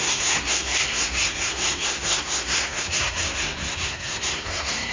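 Body filler on a Daihatsu Cuore's door being sanded by hand, the paper scratching back and forth in quick even strokes, about three a second. This is the flatting of the putty before primer goes on.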